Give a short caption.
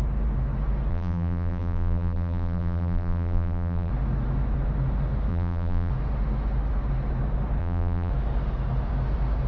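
A car being driven at a steady pace: a constant low engine hum with tyre and road rumble, holding an even level throughout.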